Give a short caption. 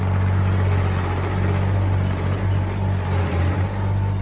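Cormidi C1500 mini skid steer's engine running steadily under throttle with a faint whine above it, dipping briefly a few times as the tracked loader is maneuvered and its grapple worked.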